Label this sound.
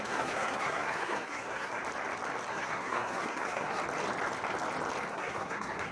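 audience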